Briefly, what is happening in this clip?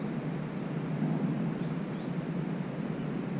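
Steady rural outdoor ambience: an even background hiss with scattered faint, short chirps.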